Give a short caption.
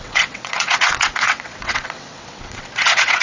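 A 3x3 Rubik's cube being turned rapidly, its plastic layers clicking and clacking in quick bursts.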